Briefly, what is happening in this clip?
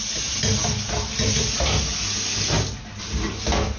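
Dishes being washed by hand in a stainless steel sink.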